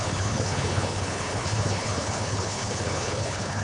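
A running fountain's falling water gives a faint, steady wash of splashing.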